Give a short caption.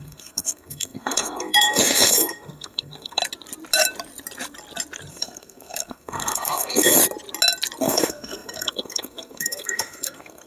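Forks and spoons clinking and scraping against glass bowls, with repeated short bursts of noodle soup being slurped and chewed as two people eat thukpa fast.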